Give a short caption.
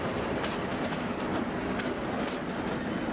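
A long passenger train of diesel-hauled coaches and railcars running past close by, with a steady rumble and the clickety-clack of wheels over the rail joints.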